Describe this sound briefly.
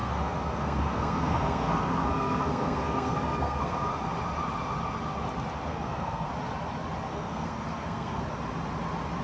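Kawasaki C151 metro train running, heard from inside the carriage.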